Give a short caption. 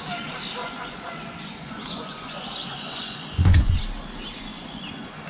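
Wild birds chirping, short high calls repeated again and again.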